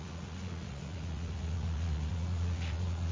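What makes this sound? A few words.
car engine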